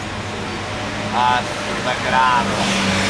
Porto, R. de S. Catarina - beggar
beggar at rua de santa catarina. many beggars, blind fortune sellers and handicaped people on the streets
Oporto, Portugal